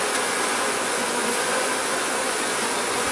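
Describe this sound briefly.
Honeybees buzzing steadily around an open hive box.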